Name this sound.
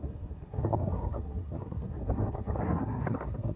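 wind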